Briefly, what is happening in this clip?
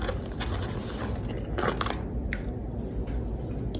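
Close-up eating sounds of French fries being bitten and chewed: irregular crunchy bites and wet chewing.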